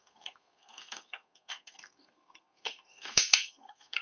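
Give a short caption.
Plastic housing and battery pack of an Electrolux Ergorapido cordless stick vacuum being handled and pried apart: irregular clicks, knocks and short scrapes of hard plastic, with brief pauses between.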